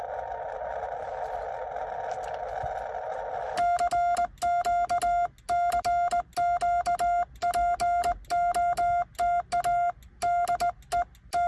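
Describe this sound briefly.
Xiegu X6100 transceiver's CW sidetone, one steady mid-pitched beep keyed on and off into Morse code by a home-built cootie (sideswiper) key, in two runs of sending.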